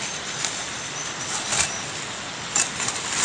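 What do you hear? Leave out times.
Hand sickle cutting and pulling dry grass.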